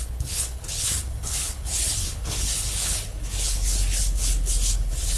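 Silicone pastry brush scrubbing a gritty baking soda and dish soap paste across a glass induction cooktop, in quick, irregular strokes about two to three a second.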